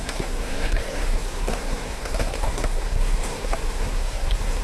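Computer keyboard typing: irregular, scattered keystrokes, over a low steady hum.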